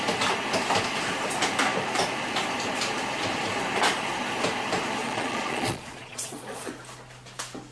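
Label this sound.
washing machine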